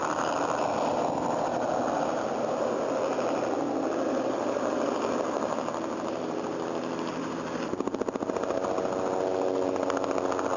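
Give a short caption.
Bell 206 JetRanger single-turbine helicopter flying spray passes.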